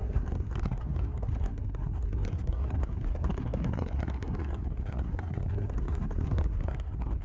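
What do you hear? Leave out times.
Caterham Seven race car at speed on track, its engine running under heavy wind buffeting on the open-cockpit onboard microphone: a loud, steady rumble.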